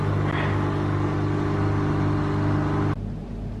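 Coffee machine running while making a cappuccino: a steady low electric hum that cuts off abruptly about three seconds in.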